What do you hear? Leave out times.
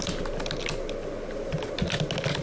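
Typing on a computer keyboard: irregular keystrokes coming in quick clusters with short pauses between them.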